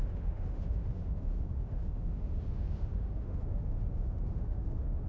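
A steady, loud low rumble with a fainter hiss above it, running without a break or rhythm.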